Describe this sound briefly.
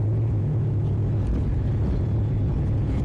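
Turboprop airliner's engines and propellers heard from inside the cabin as the plane rolls along the runway.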